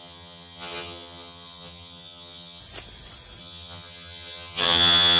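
A steady electric buzz with a high, constant whine starts suddenly about four and a half seconds in and is the loudest thing heard: the electric crane hoist running while it lowers the suspended dust collector. Before it there is only a faint background hum with two light knocks.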